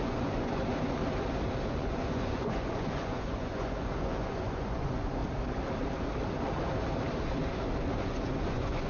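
Sea waves washing against a rocky shore, with wind on the microphone as a steady rushing noise. A single light click about two and a half seconds in.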